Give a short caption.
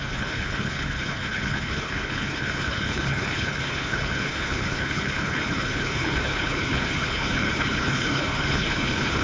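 Helicopter in flight heard from inside the cabin: a steady mix of rotor and engine noise with constant high-pitched tones over it, slowly growing louder.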